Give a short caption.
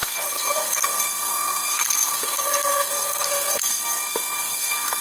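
Scattered small sharp clicks and taps of a plastic pry card and tweezers against an opened smartphone's frame and battery as it is handled.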